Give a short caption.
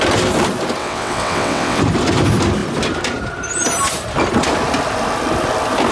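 Automated side-loader garbage truck emptying a wheeled trash cart: the hydraulic arm grips, lifts and tips the cart and sets it back down.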